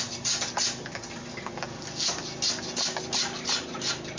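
Repeated short scraping or rubbing strokes, about three to four a second, thinning out for a moment about a second in.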